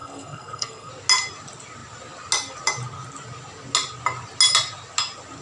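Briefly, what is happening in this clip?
Metal spoon clinking against a glass bowl while stirring rice.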